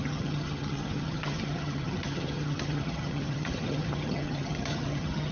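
Small fireworks popping: short, sharp cracks about once a second over a steady low hum.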